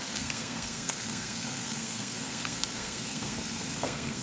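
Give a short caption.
Cod fillets and greens sizzling in oil and sauce in a frying pan, with a few light clicks of tongs against the pan as the fish is turned.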